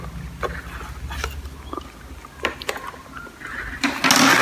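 Scattered light taps and knocks on a plastic baby walker as a baby monkey and a toddler handle its tray and toy, then a loud, noisy scuffling burst lasting about half a second, a little after four seconds in.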